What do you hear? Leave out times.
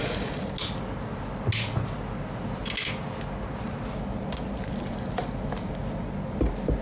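Stand mixer running at low speed, its flat beater churning flour into stiff cookie dough.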